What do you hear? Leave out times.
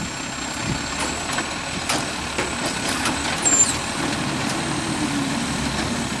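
Automated side-loader garbage truck running, its engine rising and falling in pitch as it works.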